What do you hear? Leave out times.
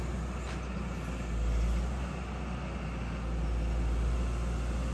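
Hyundai R170W-7A wheeled excavator's diesel engine running steadily as the boom, arm and bucket are worked. The engine note shifts a few times as the hydraulics take load.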